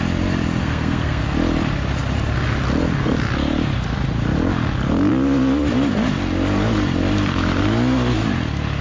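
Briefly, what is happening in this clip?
Off-road dirt bike engine revving hard and easing off over and over.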